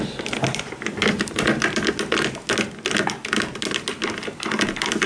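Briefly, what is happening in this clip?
Screwdriver turning out a screw from the sheet-metal shield over a TV's T-con board, with rapid, irregular clicking.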